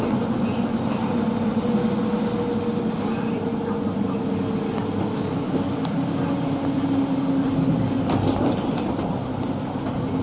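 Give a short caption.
Mercedes-Benz Sprinter minibus on the move, heard from inside: a steady rumble of engine and road noise with a faint engine note that drifts slowly in pitch. A few knocks and rattles come through.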